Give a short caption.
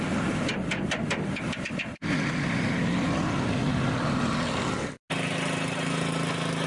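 The small petrol engine of a portable air compressor runs steadily while an air spray gun hisses as paint is sprayed.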